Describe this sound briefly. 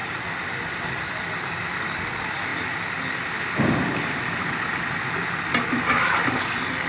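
Purple yam fries deep-frying in hot oil in a wok: a steady sizzle of bubbling oil, with a few light knocks of a metal slotted spatula against the pan.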